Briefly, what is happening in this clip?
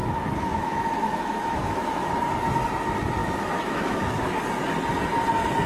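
10¼ in gauge miniature steam locomotives, an LBSCR Terrier and a Caledonian 'Dunalastair' 4-4-0, double-heading a passenger train past: an uneven rumble of the train on the track, with a steady high whine over it.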